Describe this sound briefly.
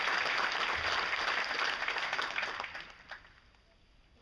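Audience applauding.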